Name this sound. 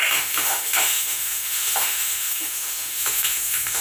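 frying nuts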